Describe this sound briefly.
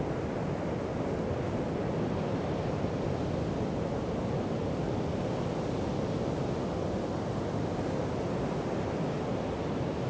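Ocean surf breaking and washing up a beach.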